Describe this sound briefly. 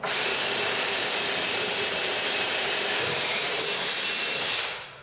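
Makita cordless drill boring a hole through a half-inch MDF sled base.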